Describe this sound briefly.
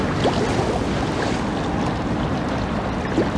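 Steady wind and river-water noise.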